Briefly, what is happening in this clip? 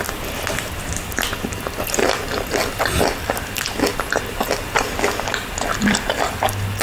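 Crunching bites and chewing of crispy breaded fried chicken wings: many short crackles of the coating breaking.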